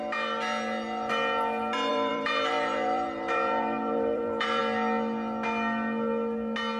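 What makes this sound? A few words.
church bell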